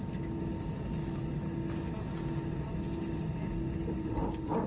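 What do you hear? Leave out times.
Airbus A319 passenger cabin after landing: the steady rumble of the engines and air system with a constant hum running through it, and a few light clicks.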